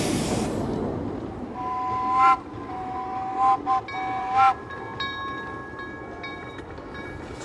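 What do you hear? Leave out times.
Orenstein & Koppel 0-4-0 steam locomotive running, heard from the cab.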